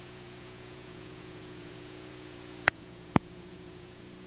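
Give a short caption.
Steady electrical hum with faint hiss from a VCR's audio output while it plays videotape with no picture.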